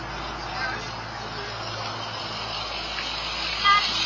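Street audio picked up by a doorbell security camera: a steady hum of traffic noise with faint voices of people walking past, and a voice starting near the end.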